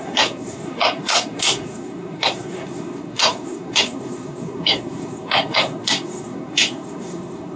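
Chalk tapping and clicking against a blackboard as symbols are written: about a dozen short, sharp taps at uneven intervals, some in quick pairs.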